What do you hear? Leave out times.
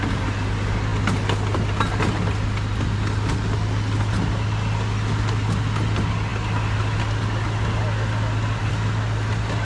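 Miniature amusement-park train running steadily along its track: a low, even engine drone under the rumble of the wheels on the rails, with a few sharp clicks.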